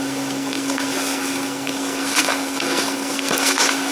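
Hands handling toys and a crocheted pillow: a few soft clicks and rustles over a steady hum.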